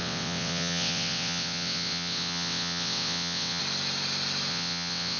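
Plasma cutter torch on a CNC table running its arc and air with a steady hiss that grows about half a second in, over a constant low hum. The arc is only etching the 6 mm steel plate, not cutting through it.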